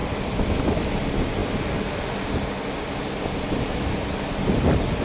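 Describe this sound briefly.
A ship's engines and machinery running with a steady low drone, heard from on deck, with wind rumbling on the microphone.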